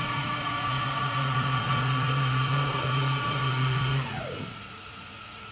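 Home-made CNC milling machine's table drive motor whining steadily, with a low hum under it, as the table makes a rapid traverse. The pitch falls away as the move ends about three and a half seconds in, leaving a quieter hum and a faint knock.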